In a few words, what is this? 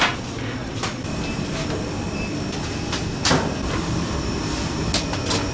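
kitchen clatter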